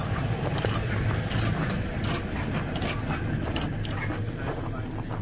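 Scattered metallic clinks and clicks from tie-down chains being handled on a flatbed trailer, about one every second or less, over a low steady rumble.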